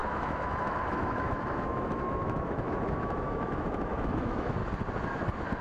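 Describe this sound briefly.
Electric racing kart's motor whining, its pitch rising and falling with speed, over a steady rumble, with short tyre squeals through the corners.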